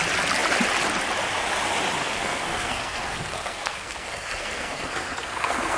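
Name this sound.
lake waves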